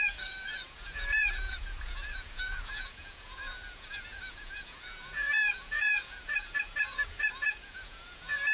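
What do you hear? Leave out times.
Geese honking as a flock passes over: a long series of short honks, some coming in quick runs, with a faint low rumble of wind underneath.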